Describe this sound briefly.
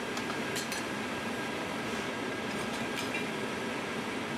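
Steel-forging workshop sounds: a forging machine's motor hums with steady tones while a red-hot plate is dished under a ball die, with two sharp metal knocks.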